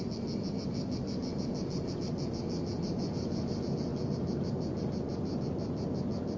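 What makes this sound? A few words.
insects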